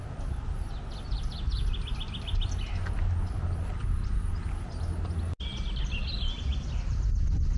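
Small songbirds singing: a quick run of high repeated notes about a second in, and another just after the middle. A steady low rumble sits underneath, and the sound cuts out for an instant partway through.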